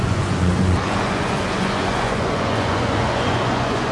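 Road traffic: cars and motorbikes passing in a steady wash of engine and tyre noise. A heavier low engine drone fills the first second.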